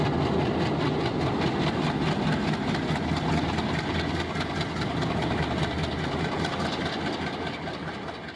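Diesel locomotive engine running steadily with a fast, even beat, fading out near the end.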